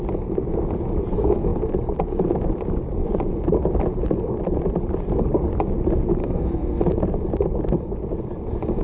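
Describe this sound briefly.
Cyclocross bike ridden hard over bumpy grass: a steady rumble of tyres and rushing air, with many small rattling clicks from the bike.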